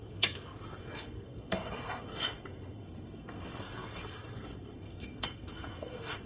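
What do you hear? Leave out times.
Metal spoon stirring white rice in an aluminium pot, scraping through the rice with occasional sharp knocks against the pot. Under it, a steady sizzle as the last of the cooking water boils off: the stage where the rice is stirred before the heat is lowered and the pot covered.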